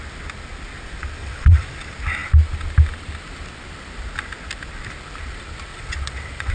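Several dull thumps and knocks over a low wind rumble on a helmet-mounted action camera's microphone. The loudest thump comes about one and a half seconds in, and two softer ones follow within about a second.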